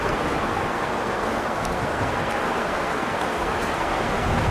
Merrick Park, Bournemouth, UK - Merrick Park ambient wind in trees
20 September 2012, 10:59